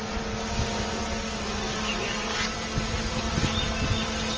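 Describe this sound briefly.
A steady low buzzing hum that holds one pitch throughout.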